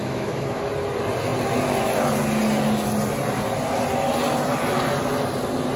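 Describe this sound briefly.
Several dirt-track modified race car engines running together around the oval, their sound swelling and fading as the cars pass by.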